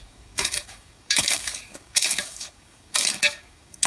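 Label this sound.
hoe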